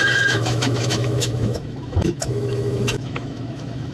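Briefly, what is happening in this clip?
Espresso bar equipment at work while an iced Americano is made.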